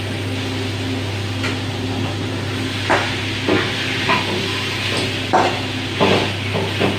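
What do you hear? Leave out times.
Okra frying in a pan with a steady sizzle, while a spatula stirs it with scattered scrapes and knocks against the pan.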